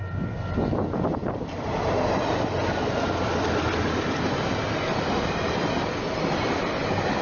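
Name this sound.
freight train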